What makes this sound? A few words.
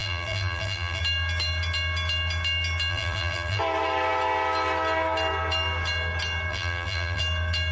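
train horn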